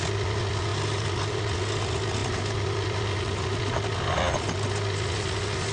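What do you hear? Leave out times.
Small wood lathe switched on and running with a steady motor hum while a spindle blank spins between centres. A skew chisel cuts into the spinning wood now and then, adding short spells of scraping, shaving noise.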